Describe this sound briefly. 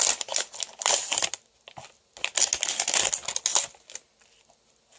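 Clear plastic packaging crinkling and rustling as a phone grip in its sleeve is handled and opened over bubble wrap. It comes in several bouts with short pauses.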